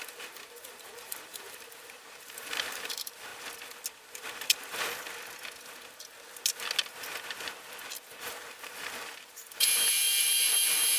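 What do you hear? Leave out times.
Milling machine running while drilling holes in a metal plate.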